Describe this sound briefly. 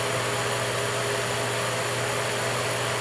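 Steady electrical hum under a constant hiss: room tone with no other events.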